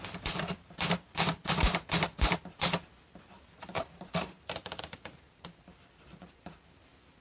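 Typewriter keys striking in a quick run as a line of capitals is typed, followed by fainter, scattered clicks.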